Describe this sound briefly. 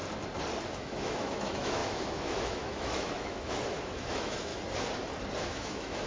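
Freight train of autorack cars rolling past close by: a steady rumble of steel wheels on the rails.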